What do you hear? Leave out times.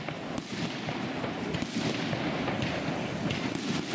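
Aerial fireworks display.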